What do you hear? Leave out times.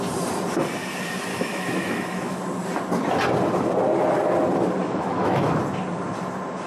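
Running noise of a JR West 201 series electric train heard from inside the car: a steady hum and rumble.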